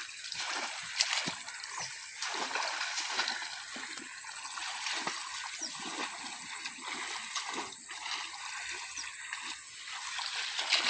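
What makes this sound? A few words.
water splashing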